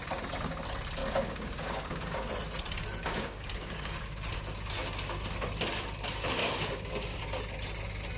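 Diesel engines of a tractor and a backhoe loader running steadily at idle, with irregular metallic clanks and scraping from the backhoe's arm and bucket working earth.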